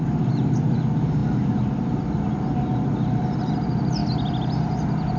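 Birds chirping, a quick run of repeated high notes about halfway through, over a steady low rumble. Right at the end a loud steady horn-like tone begins.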